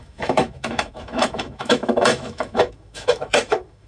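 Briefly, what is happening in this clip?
Irregular run of sharp clicks and light clatter as the push-button automotive hood pins holding an RC rock crawler's plastic body are pressed and released, with the body being handled and lifted off the chassis.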